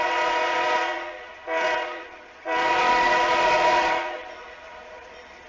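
Air horn of an approaching freight-train diesel locomotive sounding three blasts, long, short, long, as a chord of several steady notes. A faint rumble of the train remains after the horn stops.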